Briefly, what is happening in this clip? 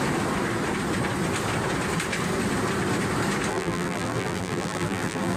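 Tooth roller log debarker running with a load of logs: a loud, steady clatter of logs knocking and rattling against the spiked rollers as the bark is stripped off, over a steady motor hum.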